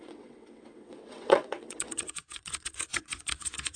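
A faint steady hum, then a single thump about one and a half seconds in as the stylus is set down on a spinning vinyl record on a Goodmans Revive suitcase turntable. A quick, irregular run of crackling clicks follows from its built-in speakers: surface crackle from the record's groove, then the sound cuts off abruptly.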